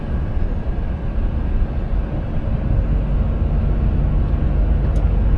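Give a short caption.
Volvo FH truck's diesel engine and tyres on a wet road, heard inside the cab: a steady low drone with a hiss of spray.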